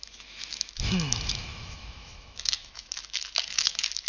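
Foil wrapper of a trading card booster pack crinkling and being torn open, with many small sharp crackles, as the pack is worked open with some struggle.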